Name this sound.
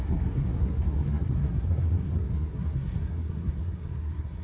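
car interior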